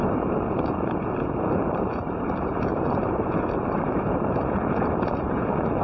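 Bicycle rolling along a smooth asphalt road, heard from a bike-mounted camera: a steady rush of tyre and wind noise with faint, scattered light ticks.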